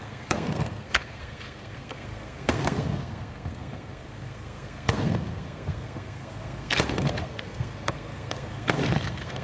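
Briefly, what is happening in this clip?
Aerial firework shells from the St. Mary Fireworks Factory of Malta bursting in a display.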